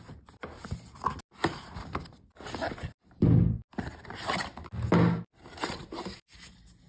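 Cardboard packaging handled during unboxing: flaps scraping and rustling, with dull knocks as the contents are lifted out and set down on a wooden table. Two louder thumps come near the middle.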